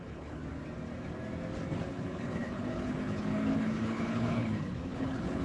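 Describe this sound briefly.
Mototaxi's small motorcycle engine accelerating.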